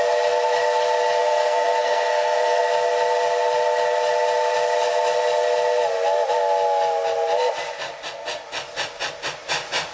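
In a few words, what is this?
steam locomotive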